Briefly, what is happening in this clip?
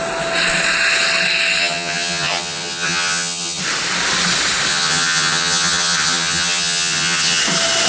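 Dental implant drill whining steadily as it cuts the osteotomy into the jawbone, over a steady hiss of surgical suction and irrigation.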